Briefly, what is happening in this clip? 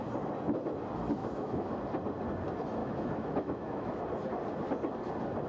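KiHa 100 diesel railcar running on the line, heard from the driver's cab: engine drone and the clickety-clack of wheels over the rail joints.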